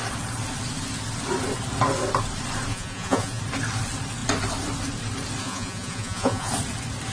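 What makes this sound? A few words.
stirring pot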